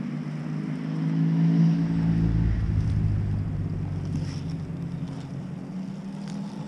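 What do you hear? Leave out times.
Rochobby 1941 Willys MB 1:6 RC scale crawler driving over dry leaves: a steady whine from its electric motor and gears that shifts in pitch with the throttle.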